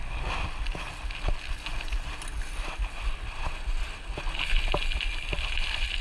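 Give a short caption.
Wind buffeting the microphone and small wheels rolling over rough pavement while riding downhill, with scattered clicks and rattles.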